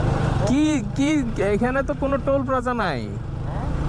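A voice talking over the steady low rumble of a motorcycle under way on the road. The talking starts about a second in and stops shortly before the end, while the rumble carries on underneath.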